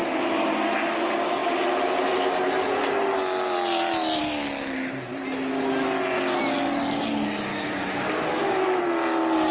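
Several full-bodied stock race cars' engines running laps on a short oval, the engine notes rising and falling in pitch as the cars accelerate and lift through the turns. Near the end two cars pass close by and the sound grows louder.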